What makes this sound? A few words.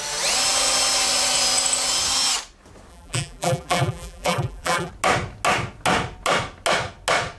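drill and hammer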